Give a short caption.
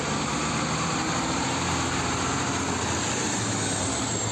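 Diesel engine of a Sinotruk HOWO concrete mixer truck running as the truck drives slowly past along a street, with road traffic noise.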